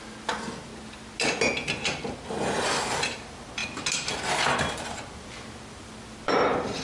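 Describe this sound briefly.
Scattered light knocks and clatter.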